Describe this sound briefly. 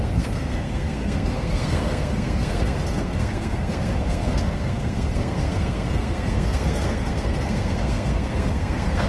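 Freight wagons of a diesel-hauled train rolling past close by: a steady rumble of steel wheels on rail with clickety-clack over the rail joints.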